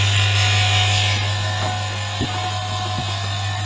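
Small electric vacuum pump running with a steady hum, slowly drawing the air out of a vacuum bag through a vacuum pot on its first test run. A hiss on top of the hum fades about one and a half seconds in.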